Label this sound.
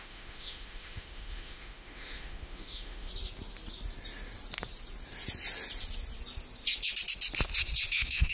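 beetle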